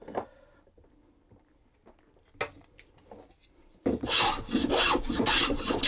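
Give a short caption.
Stanley No. 4 bench plane shaving a wooden upright.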